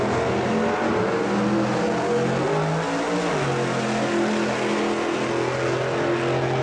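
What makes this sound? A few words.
drag car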